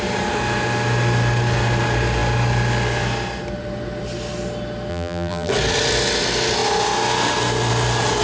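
Unique Machine & Tool Co. multi-spindle line boring machine running with a steady motor hum while it bores rows of shelf-pin holes in a plywood cabinet side. Its level swells and eases, and the sound jumps suddenly about five and a half seconds in.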